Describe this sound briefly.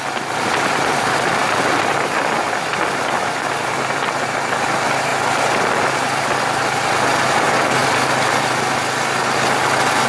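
Motorcycle on the move.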